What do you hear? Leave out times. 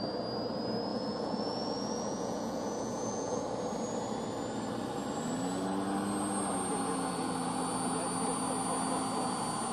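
The DLE 55 single-cylinder two-stroke petrol engine of a large radio-controlled Tiger Moth model running steadily in flight, a constant drone.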